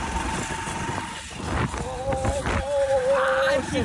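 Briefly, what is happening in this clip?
Riding noise on a moving motorcycle: a steady low rush of wind on the microphone with the small engine running underneath.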